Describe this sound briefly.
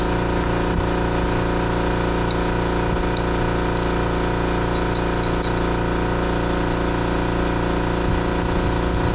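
A steady motor hum with several constant tones, over which hand tools and spark plugs are handled on a cardboard-covered bench.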